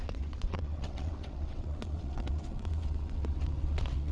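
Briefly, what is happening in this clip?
A camping-car driving, heard from inside the cab: a steady low engine and road rumble with scattered light clicks.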